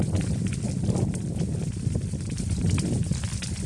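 Wildfire burning through trees and undergrowth: dense crackling with many sharp pops over a steady low rumble.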